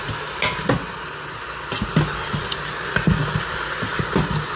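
A wooden spoon stirs chicken drumettes in an Instant Pot's stainless steel inner pot on sauté, knocking against the pot about half a dozen times. Under the knocks is a steady sizzle of the meat in hot oil.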